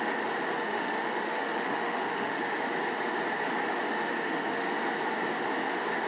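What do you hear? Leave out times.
Steady running noise inside a SunRail commuter rail coach moving at speed: wheels on the track under a constant rush, with a steady hum over it.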